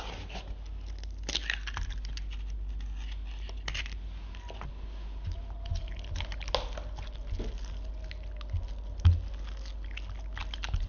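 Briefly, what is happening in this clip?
Silicone spatula working choux pastry dough with egg in a glass bowl: irregular wet, sticky slapping and smacking as the dough is folded.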